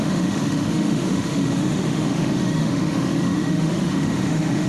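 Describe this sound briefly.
De Havilland Twin Otter's Pratt & Whitney PT6A-27 turboprop engines running steadily. A constant low propeller drone carries a thin steady whine on top.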